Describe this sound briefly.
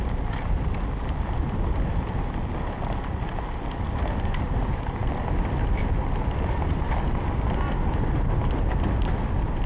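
Wind rushing over a camera microphone on a moving road bicycle: a steady noise that grows gradually louder, with a few faint ticks.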